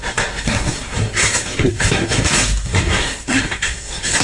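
Cardboard delivery box being opened and rummaged by hand: flaps and packing rustling and scraping in a run of short, uneven scrapes, the loudest one near the end.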